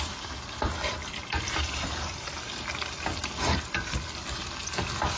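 Chicken and spice masala frying in oil in a pan over lowered heat, with a spoon stirring it and knocking against the pan a few times; the loudest knock comes about four and a half seconds in.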